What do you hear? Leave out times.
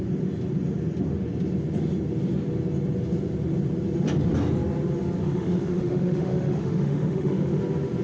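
Inside a moving ER9M electric multiple unit: the steady rumble of the running train, with a whine that rises slowly in pitch as the train picks up speed.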